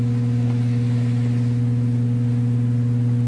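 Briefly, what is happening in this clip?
Steady low electrical hum.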